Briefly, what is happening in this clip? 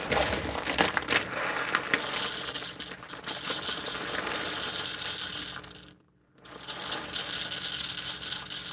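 Dry rice grains poured from a plastic bag through a funnel into a small fabric bag, a steady hiss of running grains while filling a rice-bag seam press. It comes in three long pours broken by brief pauses.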